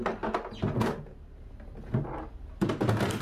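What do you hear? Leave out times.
Irregular knocks, clicks and thunks of things being handled and set down, a dozen or so spread unevenly, over a steady low hum.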